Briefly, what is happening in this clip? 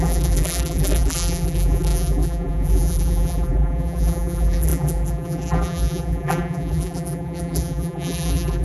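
Packaging being handled and opened.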